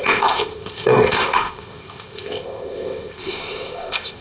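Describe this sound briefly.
Small plastic packet and water bottle being handled: scattered crinkles and clicks.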